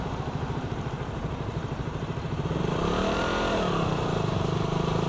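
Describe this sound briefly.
KTM Duke 200's single-cylinder engine running under way, with wind noise on the microphone.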